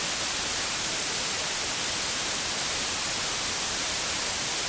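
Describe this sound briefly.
Loud, steady hiss of white-noise static, unchanging and stronger in the treble, with no other sound in it.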